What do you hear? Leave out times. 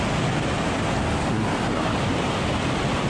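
Rushing whitewater pouring from a dam outflow into a fast creek: a steady, even rush of water.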